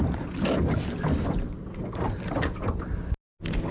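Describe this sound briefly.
Water slapping and knocking against a small boat, with wind on the microphone.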